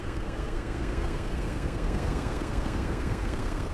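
Royal Enfield Interceptor 650's parallel-twin engine running steadily while riding on the road, mixed with steady wind rush over the rider's microphone. The engine breathes through a K&N-style DNA air filter under the stock plastic intake snorkel.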